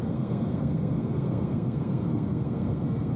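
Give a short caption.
Steady cabin noise inside a Boeing 757-200 in flight: the low, even roar of the engines and airflow, unchanging throughout.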